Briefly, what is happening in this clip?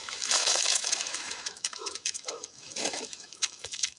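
Woven bamboo fish basket being handled: rustling and scattered sharp knocks.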